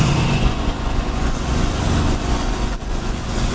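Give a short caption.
Engine of a single-turbo Chevrolet Silverado pulling under full throttle.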